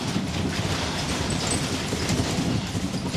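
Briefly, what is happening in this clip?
Earthquake simulator replaying the 2011 Great Tohoku earthquake: a loud, steady, deep rumble as the simulated shaking goes on.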